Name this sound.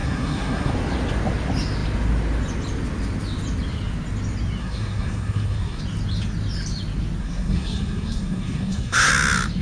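crow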